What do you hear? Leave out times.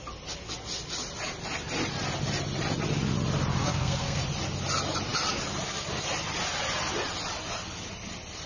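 High-pressure car-wash water jet spraying against a car's body panels, a continuous hiss of spray and spatter.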